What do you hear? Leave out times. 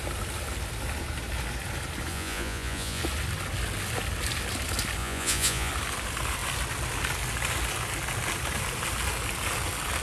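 A pond fountain's water jet splashing steadily back into the pond.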